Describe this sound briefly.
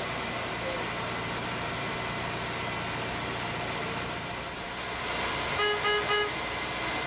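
Water taxi engine running steadily.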